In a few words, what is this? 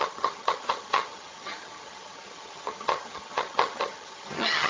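paintbrush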